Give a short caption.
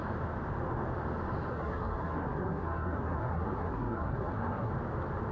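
Steady cabin drone of a Volkswagen Scirocco cruising at motorway speed: tyre and road noise with a constant low engine hum.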